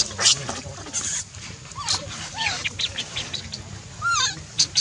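Animal calls: a rapid run of short, high-pitched chirps and squeaks, with a few brief squeals that rise and fall in pitch, one about two seconds in and one just after four seconds.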